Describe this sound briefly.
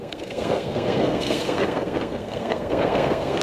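Mountain bike descending a dirt forest trail at speed: wind rushing over the microphone and the tyres rumbling over the ground, with scattered light clicks and rattles from the bike.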